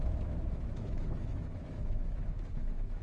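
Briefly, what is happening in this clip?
Honda Fit hybrid (i-DCD) 1.5-litre four-cylinder engine, heard from inside the cabin, pulling away from a standstill in its very low first gear.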